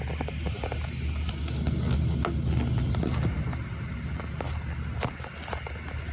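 Heavy rain heard from behind window glass: a steady low rumble with a faint hiss over it. Two sharp clicks stand out, about two and a half and five seconds in.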